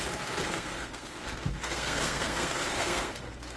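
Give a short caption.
Cardboard box and its packaging being opened and handled, rustling and crinkling, with a few sharper crackles.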